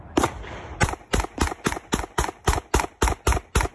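Pistol fired at a paper target: one shot, then a rapid string of about a dozen shots, about four a second, that stops suddenly just before the end.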